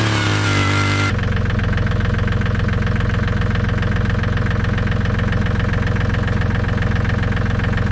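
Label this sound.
tractor engine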